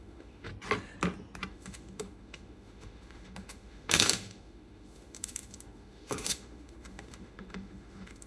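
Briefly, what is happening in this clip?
Kitchen scissors snipping through a live blue crab's shell and legs, and the shell cracking as it is broken apart by hand: irregular sharp clicks and snaps.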